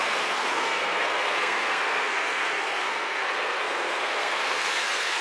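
Freight train of tank wagons rolling past at speed: a steady rushing noise of steel wheels on the rails.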